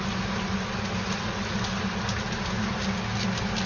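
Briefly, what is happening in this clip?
A steady low mechanical hum over a faint hiss.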